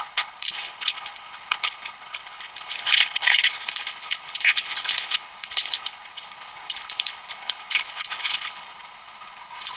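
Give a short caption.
Small metal parts and fittings clinking and rattling in irregular bursts of short clicks as hardware is handled and fitted together.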